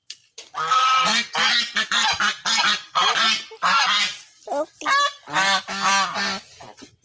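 A flock of white domestic geese honking loudly in a rapid, overlapping run of calls. After a brief break around four seconds in, a second run of honks follows.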